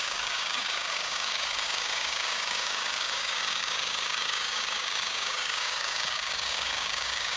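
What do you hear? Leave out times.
Handheld power garden tool running at full speed with a buzzing rattle.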